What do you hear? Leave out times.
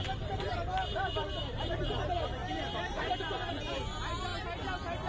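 Crowd babble: many people talking and calling out over each other at once.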